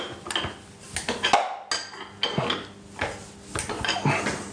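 Hand wrench working the bolts on the overarm of an Abene VHF-3 milling machine as they are loosened: irregular sharp metallic clicks and clinks, several a second, with light ringing from the metal.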